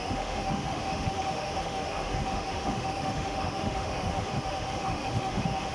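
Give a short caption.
Conventional milling machine face-milling a metal block at a slow feed rate. The spindle and face mill cutter run with a steady high tone over the continuous rough noise of the cut.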